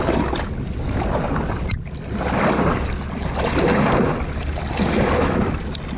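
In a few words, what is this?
water lapping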